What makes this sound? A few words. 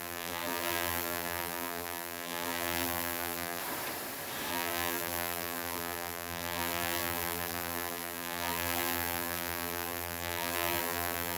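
rowing machine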